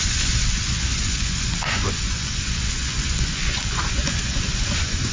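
Chicken roasting over a wood fire, a steady sizzle with a sharp pop about two seconds in and a few faint crackles after.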